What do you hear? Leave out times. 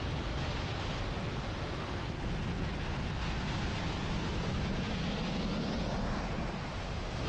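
Mountain waterfall and rocky cascade rushing steadily, a loud continuous roar of falling water.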